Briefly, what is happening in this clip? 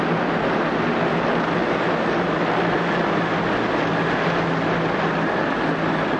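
A large formation of helicopters flying overhead: a loud, steady drone of rotors and turbine engines.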